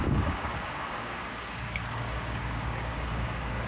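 Cleaning liquid poured from a plastic bottle into a shallow metal tray: a faint trickle and drips, with a low steady hum in the background.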